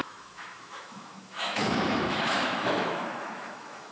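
A single heavy thud echoing through a large church interior and dying away over about two seconds, with a smaller knock about a second after it.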